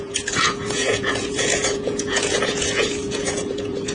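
Close-up chewing of boiled white corn kernels bitten from the cob: irregular crisp clicks and wet crunches from the mouth. A steady low hum runs underneath.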